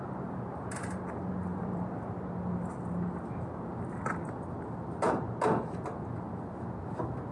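Two sharp metal clanks about half a second apart, from the sheet-metal casing of an LG air-conditioner outdoor unit being handled, over a steady low hum.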